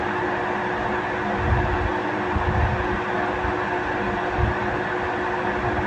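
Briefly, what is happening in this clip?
Steady mechanical hum and hiss of room noise, with a faint, uneven low rumble underneath.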